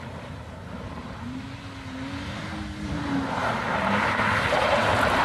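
BMW E46 3 Series saloon driven hard on a gravel stage, approaching and passing close. The engine note climbs and then dips, and the hiss of tyres and flung gravel swells to its loudest near the end.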